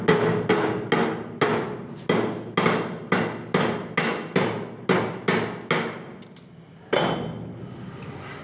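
Quick repeated hammer blows on the front ring of a cast-iron meat mincer, about sixteen over six seconds, then one more after a short pause. The ring is being knocked loose because it is jammed by material packed inside an unwashed machine.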